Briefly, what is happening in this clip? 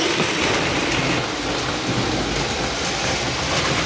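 Several Lionel O-gauge model trains running at once on three-rail metal track, a steady rolling rumble of wheels and electric motors that swells and eases a little as the trains pass close by.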